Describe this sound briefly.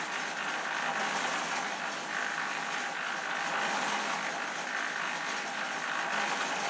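A small portable drum concrete mixer running steadily, its drum turning on the ring gear with its load churning inside.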